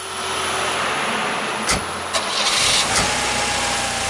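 A Toyota SUV's engine running as the vehicle moves off slowly, with sharp knocks about two and three seconds in.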